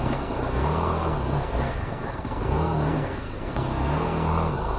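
BMW G310GS single-cylinder motorcycle engine revving in surges, rising and falling in pitch about three times, as the bike climbs a steep dirt slope.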